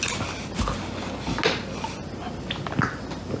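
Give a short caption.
A man chewing a mouthful of pizza.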